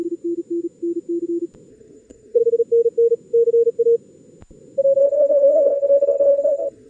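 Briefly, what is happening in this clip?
Morse code (CW) tones from a simulated contest exchange at around 38–45 words per minute. Short keyed groups alternate between two pitches as the two radios take turns.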